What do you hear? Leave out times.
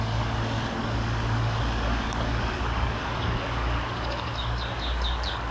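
Steady low engine hum.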